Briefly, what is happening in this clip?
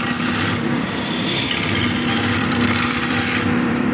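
Wood lathe running with a steady hum while a turning tool scrapes against the spinning wood in uneven passes.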